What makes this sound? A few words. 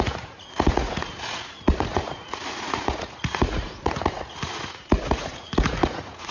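fireworks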